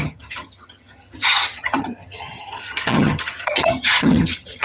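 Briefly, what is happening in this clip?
Boer-cross goats bleating as they are loaded into a wooden slatted crate on a pickup bed, with repeated knocks and thuds of hooves and bodies against the wooden floor and slats.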